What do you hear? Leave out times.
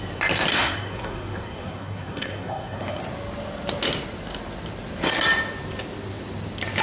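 Metal hand tools clinking and clacking as they are taken from a basket and set down one by one on a plastic tarp.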